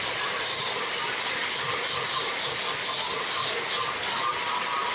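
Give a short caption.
Wood lathe running with a tool cutting into the spinning wood.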